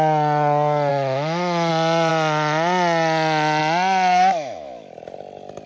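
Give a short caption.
Stihl MS 500i fuel-injected two-stroke chainsaw with a 25-inch bar cutting through a tree trunk at full throttle, its pitch dipping and recovering under load.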